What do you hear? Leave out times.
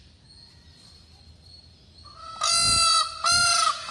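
Indian peafowl calling.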